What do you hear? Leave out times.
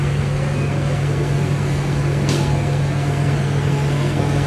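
Wind buffeting the microphone.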